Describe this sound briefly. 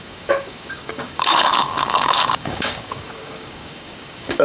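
Close-miked dubbed mouth sounds.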